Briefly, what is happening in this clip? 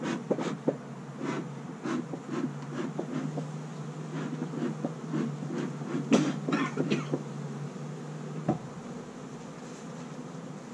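Honeybees buzzing around an open hive.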